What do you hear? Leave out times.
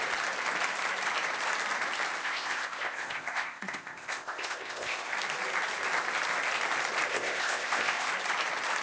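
Audience applause in a theatre.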